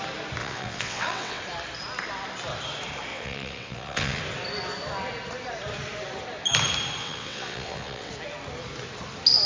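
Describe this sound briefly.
A basketball bouncing on a hardwood gym floor, a series of single thuds, under the talk of players and spectators.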